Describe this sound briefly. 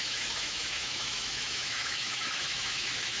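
Chicken pieces sizzling in hot oil in a frying pan as they brown.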